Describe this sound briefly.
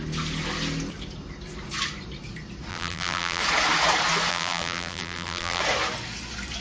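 Tap water running in a steady stream into a large stainless-steel dough-mixer bowl.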